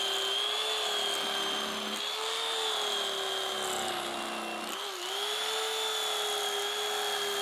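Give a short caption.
Electric carving knife running as it slices through a cooked beef roast: a steady motor whine that sags in pitch and recovers several times.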